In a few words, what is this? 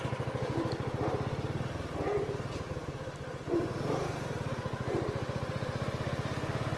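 motorcycle engine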